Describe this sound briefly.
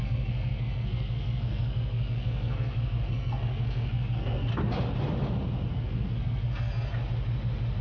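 Steady low machinery hum of a container terminal while ship-to-shore cranes work cargo.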